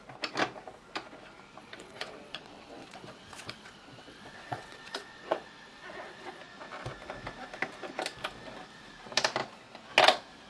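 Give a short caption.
Handling noise from a plastic-wrapped video projector and its gooseneck mount being turned over and fitted by hand: irregular clicks and taps with short rustles of plastic film.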